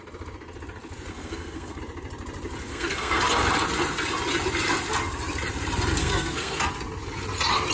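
Mahindra Yuvo Tech Plus tractor's diesel engine running under load while pulling a disc harrow, growing louder over the first few seconds. Short bursts of clatter and scraping from the harrow discs cutting through the clods, the loudest about three and a half seconds in and another near the end.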